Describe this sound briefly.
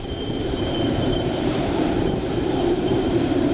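Typhoon-force wind and driving rain, the wind battering the microphone in gusts.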